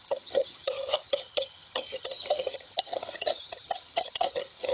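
Wooden stick knocking and scraping beans out of a tin can and against a metal camping pot: a quick, irregular run of clinks and knocks, each with a short metallic ring.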